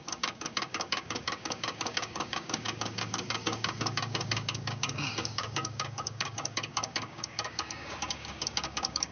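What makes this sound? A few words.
fuel primer pump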